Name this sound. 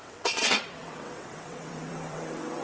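sizzling steak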